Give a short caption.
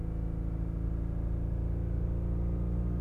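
Opel Omega B's 2.5-litre V6 engine pulling steadily while driving, heard inside the cabin, a low rumbling note whose pitch creeps slowly upward as the revs gently rise.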